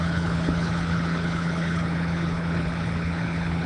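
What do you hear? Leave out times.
Large multirotor agricultural drone hovering low at low power, its propellers giving a steady hum. The rotor downwash is blowing rainwater off the ripe rice to dry it for harvesting.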